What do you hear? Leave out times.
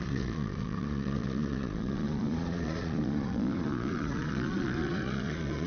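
Yamaha YZ250 two-stroke single-cylinder dirt bike engine under hard riding, its pitch rising and falling as the throttle is worked and the gears change.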